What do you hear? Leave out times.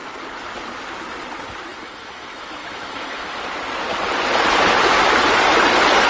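Water running and splashing over rocks, as from a small rock waterfall water feature.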